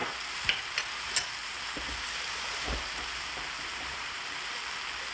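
Stir-fried udon with vegetables and seafood sizzling in a frying pan over high heat, a steady hiss. A few light clicks come in the first second and a half.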